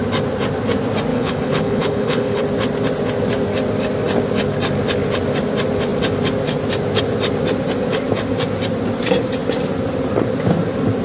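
Honeybees buzzing around open hive boxes, a steady low hum. Through most of it a rapid run of faint ticks, with a single sharp click about nine and a half seconds in and a couple of lighter knocks after.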